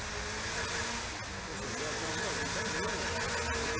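Car engine revving under load as it climbs a dirt hill, its pitch rising and falling over and over.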